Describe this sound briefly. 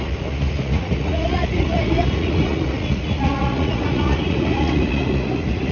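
Passenger train hauled by a WAG-9 electric locomotive passing at close range.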